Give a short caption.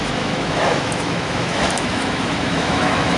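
City street traffic: a steady low rumble of engines and tyres.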